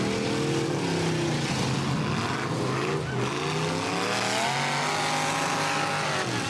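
Several V8 demolition-derby cars' engines revving hard and unevenly as the cars ram and shove each other, the pitch rising and falling. One engine climbs about halfway through, holds high, then drops away near the end.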